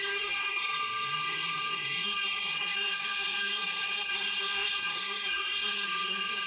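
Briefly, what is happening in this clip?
CNC router spindle running a small end mill through a copper sheet, engraving it: a steady, loud, high-pitched whine made of several even tones over a rougher cutting noise.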